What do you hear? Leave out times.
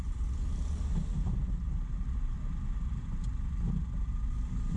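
Truck driving on the road: a steady engine drone with road noise, the engine note rising and falling a few times.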